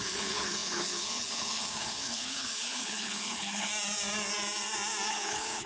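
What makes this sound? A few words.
RC car engine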